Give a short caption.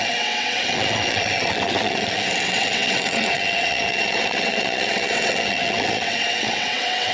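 Electric hand mixer running steadily, its motor giving a high whine as the beaters churn a thick batter in a glass bowl.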